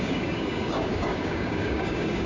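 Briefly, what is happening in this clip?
Loaded covered hopper wagons of a departing freight train rolling past: steady rumble of the wheels, irregular clicks over the rail joints, and a faint high wheel squeal.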